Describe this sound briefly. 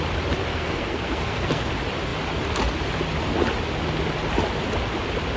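Creek water running steadily around a dog swimming.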